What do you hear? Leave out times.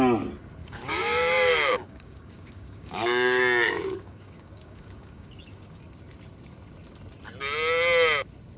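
A herd of cattle mooing repeatedly, about a dozen separate calls, each rising and falling in pitch.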